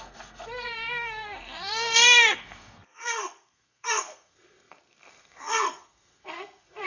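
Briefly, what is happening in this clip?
Newborn babies crying.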